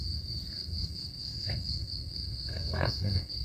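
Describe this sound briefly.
Insects chirping in a steady high-pitched trill, with a few faint handling knocks.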